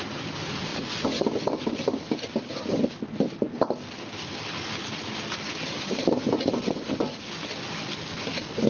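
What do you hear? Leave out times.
Food frying hard in a wok, sizzling steadily while a metal ladle stirs and scrapes against the pan with many small clacks. The sizzle swells and briefly drops away a few times.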